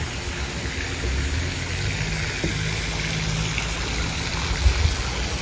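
Steady splashing hiss of a pond's fountain spraying water, with a low rumble underneath.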